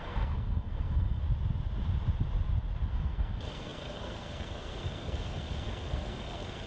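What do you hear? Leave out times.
Road and wind noise heard from a moving vehicle, a dense low rumble in several spliced stretches.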